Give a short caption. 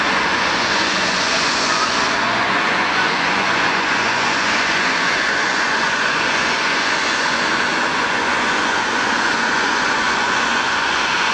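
Airbus A320-211 airliner's CFM56 turbofan engines heard from afar as it comes in on final approach.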